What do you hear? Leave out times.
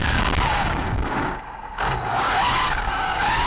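Electric drive of a 1/7 Arrma Limitless RC speed-run car, motor mounted mid-chassis, heard from a camera on the car: a whine that rises and falls in pitch as it accelerates and slows, over a steady rush of tyre and wind noise.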